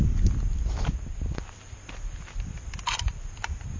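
Footsteps crunching on loose gravel, with rough handling noise from a camera being carried. A quick cluster of sharp clicks comes about two and a half seconds in, followed by one more click.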